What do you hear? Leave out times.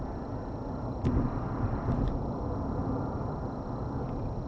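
Steady road and tyre noise of a car cruising at highway speed, heard from inside the cabin, with a few brief thumps.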